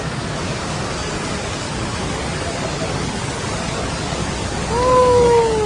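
Steady rushing of a waterfall's falling water. About five seconds in, a held tone, falling slightly in pitch, sounds over it for about a second.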